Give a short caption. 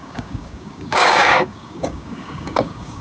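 Handling noise from the hand-held camera.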